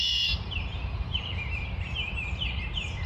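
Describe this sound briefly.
Male red-winged blackbird singing: a short note.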